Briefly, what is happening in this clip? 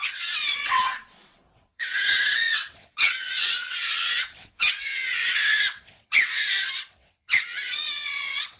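A dog barking: four short single barks.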